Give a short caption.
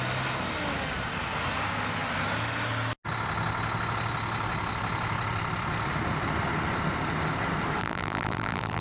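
International DT466 7.6-litre inline-six turbo diesel in a 2006 International 4400 truck, idling steadily.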